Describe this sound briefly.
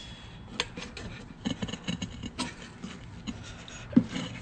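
Tire bead being worked by hand over a metal minibike rim with a tire lever: rubber rubbing and scraping, with scattered clicks of metal against the rim.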